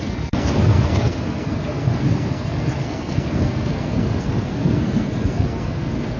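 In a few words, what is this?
river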